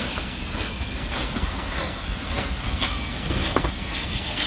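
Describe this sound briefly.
Unrebuilt Bulleid West Country class Pacific steam locomotive pulling a train away.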